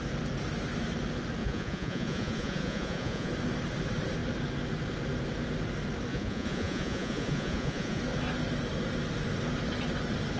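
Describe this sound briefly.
Takeuchi TB1140 tracked excavator's diesel engine running steadily under working load as its boom and bucket move.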